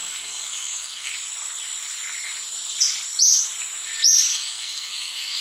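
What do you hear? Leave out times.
Forest ambience.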